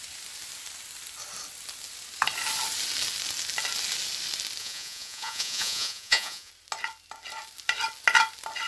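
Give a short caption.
Cooked chicken pieces sizzling in a non-stick frying pan.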